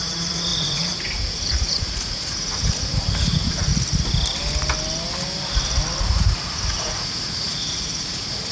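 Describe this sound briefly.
Insects trilling steadily in a fast pulsing rhythm.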